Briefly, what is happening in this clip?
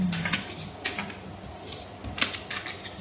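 Tarot cards being handled over the table.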